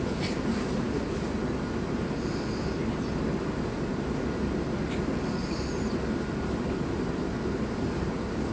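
Steady low rumble inside a Volgabus 4298.G4 city bus, with a couple of faint rattles.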